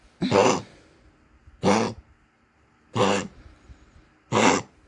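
Small dog coughing four times in an even rhythm, about a second and a half apart, each cough short. The dog is on enalapril and Lasix, heart-failure medicines, so this is the cough of a dog under treatment for heart disease.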